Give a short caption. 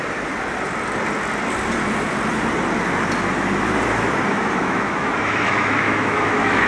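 City street traffic: cars running along the road beside the sidewalk as a steady wash of road noise. It grows gradually louder.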